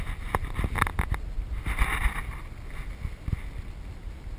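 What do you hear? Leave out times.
Water splashing and sloshing against a kayak.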